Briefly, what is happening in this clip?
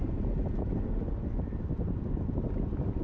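A car driving on city streets: steady low road and engine rumble with no change in pace.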